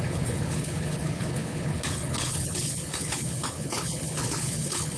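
Minced garlic and ginger sizzling in oil in a stainless steel pan, with a spatula stirring and scraping against the pan in quick clicks from about two seconds in. A low steady hum runs underneath.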